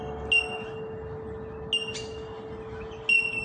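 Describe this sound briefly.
Bell miners (bellbirds) calling.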